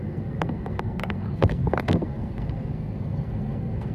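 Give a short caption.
Airbus A380 cabin noise while taxiing: a steady low rumble of the engines and the aircraft rolling, with a faint high whine.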